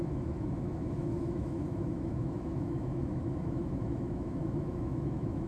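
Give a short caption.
Steady cabin noise of a jet airliner in flight: a constant low roar of engines and rushing air.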